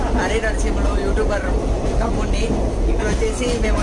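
Loud, steady low rumble of a moving passenger train, heard from inside the coach, with voices over it.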